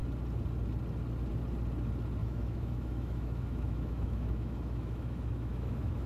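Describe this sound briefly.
Ford Cargo 712 light truck on the move: its diesel engine drones steadily under tyre and road noise, holding an even cruising speed.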